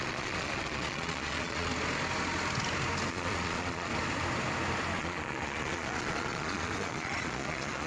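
Massey Ferguson 240 tractor's three-cylinder diesel engine running steadily under load as it pushes a trolley loaded with earth.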